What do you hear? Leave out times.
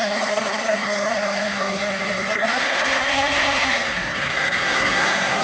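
Radio-controlled model airplane's motor and propeller running with a steady drone.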